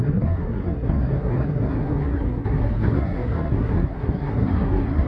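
Wind gusting at about 30 miles an hour across the microphone, a loud, steady, deep wind noise.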